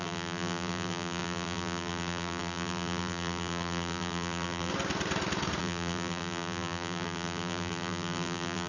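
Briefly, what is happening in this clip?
Predator 212 single-cylinder go-kart engine running steadily with a small turbocharger plumbed onto its exhaust, on a first test run of the turbo's oil system.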